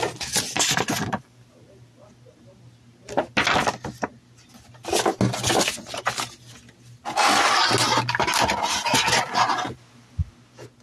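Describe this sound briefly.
Clear plastic blister packaging crinkling and clicking as an action figure and its spare parts are handled and pulled out of the tray.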